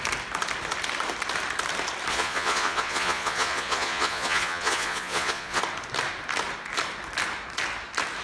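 Concert audience applauding, many hands clapping at once, thinning out near the end.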